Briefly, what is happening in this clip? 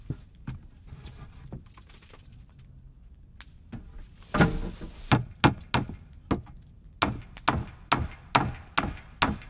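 Hammer driving nails into wood.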